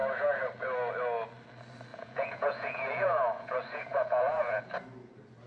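A voice received over a VHF amateur radio transceiver and heard from its speaker, thin and cut off in the highs, talking in two stretches with a short pause between and stopping about a second before the end. A steady low hum runs underneath.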